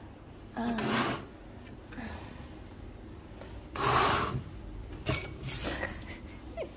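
Table top being wiped down by hand, two rubbing strokes about a second and four seconds in, with a few short squeaks near the end, wiping away a cup stain.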